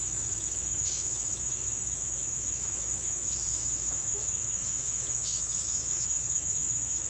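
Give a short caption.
Insects trilling in a steady, continuous high-pitched drone.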